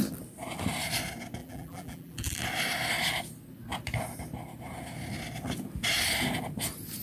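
Green highlighter's felt tip scraping back and forth over paper as a box is coloured in: faint, uneven strokes of scratching.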